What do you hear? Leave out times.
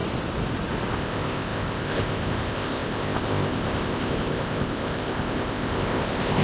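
Sea surf washing steadily onto a rocky beach.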